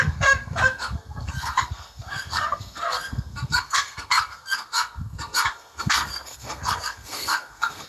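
Animal calls: rapid, repeated short honks, several a second, with clusters of calls one after another.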